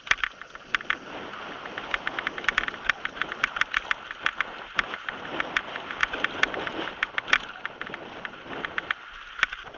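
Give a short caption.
Downhill mountain bike descending a rocky gravel trail at speed: a constant rattle and clatter of the bike over stones, with a rush of wind and tyre noise that swells and fades.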